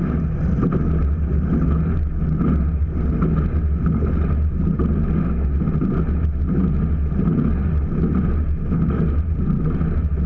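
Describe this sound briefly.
Jet boat's big-cubic-inch aluminum engine running steadily with the boat under way at speed.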